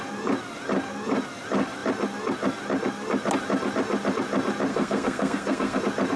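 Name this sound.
rain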